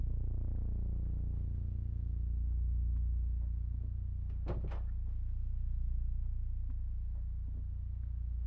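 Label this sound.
music drone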